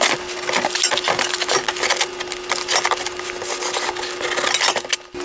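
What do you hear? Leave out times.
Scattered clicks, taps and clanks of hand work on sheet metal and steel tubing.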